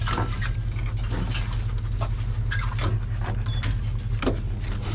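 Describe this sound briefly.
Nissan pickup's engine idling steadily, with metal clicks and clanks from the latches and barred gates of a dog box as beagles are shut in, and a few dog sounds among them.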